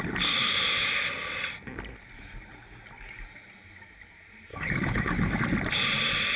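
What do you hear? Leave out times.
Scuba diver breathing through a regulator underwater.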